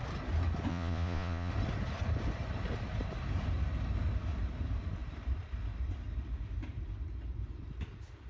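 Swiss Ae 6/6 six-axle electric locomotive running past close by and moving away, its wheels and running gear giving a low rumble that fades in the second half, with a few sharp clicks near the end.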